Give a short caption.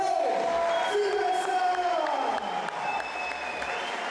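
A man's voice over a hall PA, drawing out his words as the winner's arm is raised, with the crowd applauding and scattered claps underneath.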